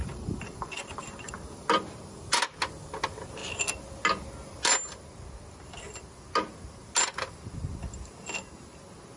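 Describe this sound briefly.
Sharp metal clinks, about seven spread unevenly, some ringing briefly, as steel parts are handled on the cylinder head of a John Deere 2010 tractor engine during teardown.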